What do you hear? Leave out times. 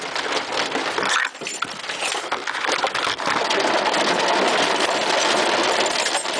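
Gusting rear-flank downdraft wind battering the microphone along with rain.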